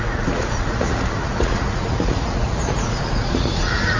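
Unhurried footsteps of hard-soled shoes on a stone garden path, a sharp step roughly every half second to second, over a steady outdoor background with a few faint bird chirps.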